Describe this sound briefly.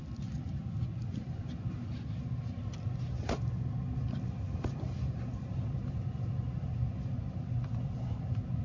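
A steady low rumble with a few faint clicks.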